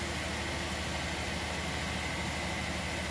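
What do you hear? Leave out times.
Large sawmill band saw running steadily while its blade cuts through a gnarled wood slab: a constant loud machine drone with a steady high whine.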